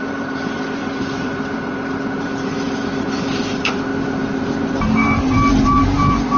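Wheel loader's diesel engine running with a steady hum. A little over two-thirds of the way in the engine grows louder and a repeating reversing beeper starts.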